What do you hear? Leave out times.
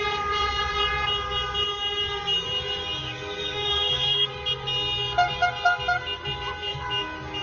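Several car horns held in long, overlapping tones over the rumble of passing cars, honking in celebration.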